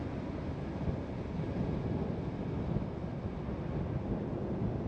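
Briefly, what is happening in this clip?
Road noise from a car driving along: a steady rush of tyre and wind noise with no break.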